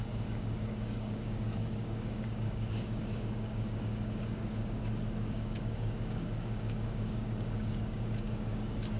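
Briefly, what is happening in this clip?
Steady low hum of a car idling, heard from inside the closed cabin, with a few faint clicks over it.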